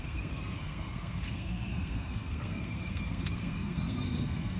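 Steady low outdoor rumble with a faint steady high tone, and a few faint light clicks of plastic anemometer cups being handled and fitted into the rotor ring.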